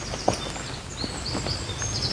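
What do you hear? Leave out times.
Songbirds singing, one fast trilled phrase after another, with the walker's footsteps on a dirt track.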